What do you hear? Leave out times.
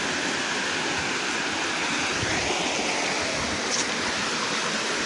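Steady rushing of a mountain stream flowing over rocks, with a couple of faint clicks.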